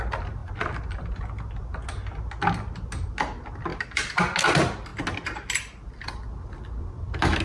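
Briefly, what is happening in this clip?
Light metallic clicks and taps as an automatic transmission's valve body is rocked loose and lifted off the case.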